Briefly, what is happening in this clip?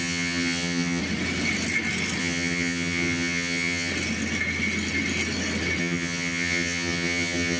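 Steady mechanical drone of construction machinery working across the river: a strong low hum with a rough rumble above it and a thin, steady high whine, unbroken throughout.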